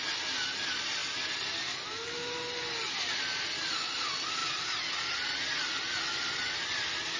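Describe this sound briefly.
Handheld electric coconut scraper running, its stainless steel dome cutter grating the white meat out of a coconut shell half: a steady whirring and scraping, with the motor's whine wavering up and down in pitch.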